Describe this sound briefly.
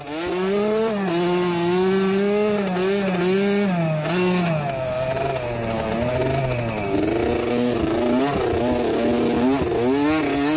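Small youth dirt bike engine being ridden hard over rough track, revving up and easing off over and over, its pitch repeatedly climbing and falling back.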